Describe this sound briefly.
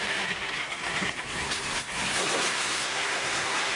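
Gravel pouring in a steady rush out of the slit bottom of a bulk bag onto a heap of stones.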